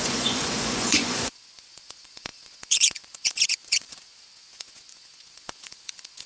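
Hand pruning cutter working on a tree's branches: one sharp snip a little over half a second in, then a quick run of four or so short crisp cutting sounds around two and a half to three and a half seconds in. The background hiss cuts off abruptly about a second in.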